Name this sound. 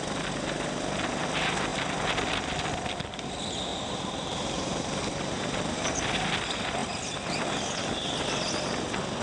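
go-kart engine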